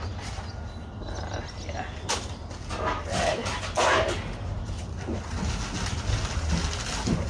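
Gloved hands handling and rustling pieces of a large aloe plant, giving scattered short noises over a steady low rumble. One brief louder sound comes about three and a half seconds in.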